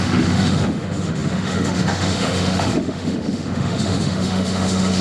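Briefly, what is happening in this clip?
Diesel excavators working a demolition site: a steady low engine drone with irregular clanking and rattling over it.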